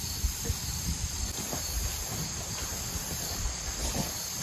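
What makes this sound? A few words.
outdoor ambience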